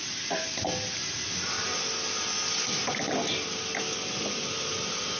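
Carrot brush washing and peeling machine running with a steady hiss and hum, while washed carrots slide off its stainless steel outlet chute and knock into a steel bowl a few times.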